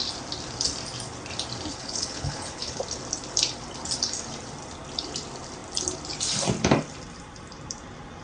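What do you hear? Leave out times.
Water spraying from a handheld shower head onto hair over a salon shampoo basin, a steady hiss with splashing and dripping.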